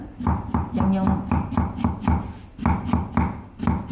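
A kitchen knife chopping through firm peeled produce onto a thick wooden chopping board. The knocks come in a steady rhythm of about four a second, with a short break a little past halfway.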